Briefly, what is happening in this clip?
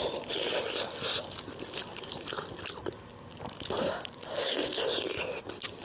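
Close-miked eating sounds: bites and chewing of braised monkfish in a few short bouts, with small clicks as gloved hands pull the fish apart.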